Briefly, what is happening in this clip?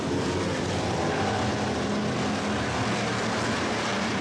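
A field of hobby stock race cars racing together on a dirt oval, their engines a loud, dense, steady drone as the pack goes through the turns.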